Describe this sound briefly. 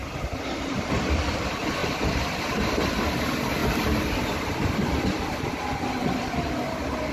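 Dortmund Stadtbahn light-rail train of Düwag B-type cars running past.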